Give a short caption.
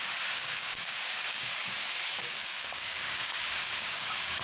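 Webfoot octopus, pork belly and vegetables sizzling steadily as they stir-fry in a pan over high heat.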